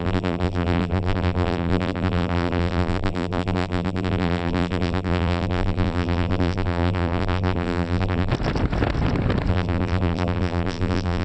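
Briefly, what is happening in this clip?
Fishing boat running at speed on three outboard motors: a steady, loud rush of wind buffeting the microphone mixed with the engines' drone and the hiss of water.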